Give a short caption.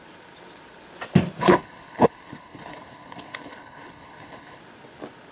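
Small metal parts handled on a workbench as press-fit brass bearings are oiled and set into an aluminium support column: a few light clicks.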